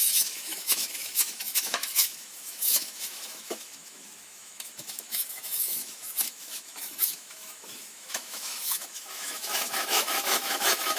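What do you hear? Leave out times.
A knife blade scraping and shaving along a thin strip of bamboo in irregular strokes.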